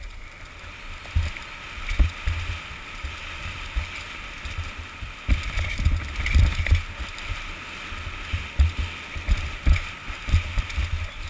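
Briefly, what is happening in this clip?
Mountain bike descending a rough forest singletrack, heard through the rider's action camera: a low rumble with irregular knocks and jolts as the bike runs over roots and bumps.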